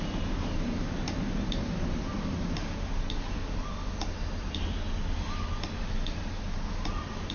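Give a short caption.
Computer mouse button clicks: a dozen or so sharp, single clicks at irregular intervals over a low steady hum.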